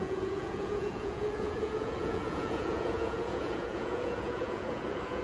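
Ezh-3 metro car heard from inside while it accelerates out of a station: a steady rumble of wheels and running gear under a motor whine that climbs in pitch through the first part and then levels off.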